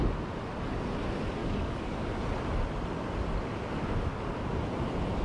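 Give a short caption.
Ocean surf breaking and foamy wash running up the sand in the shallows, steady throughout, with wind buffeting the microphone.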